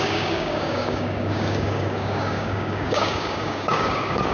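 Badminton racket strikes on a shuttlecock: one sharp hit at the very start, then after a pause two more about three and four seconds in as a fast drive rally gets going. Each crack rings on in the large hall.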